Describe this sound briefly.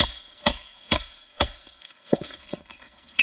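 Hammer driving a steel chisel into a rock nodule to split it open.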